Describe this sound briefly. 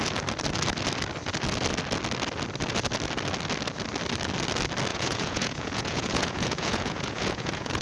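Loud, steady wind buffeting the microphone from a moving passenger train's open window, over the train running along the track.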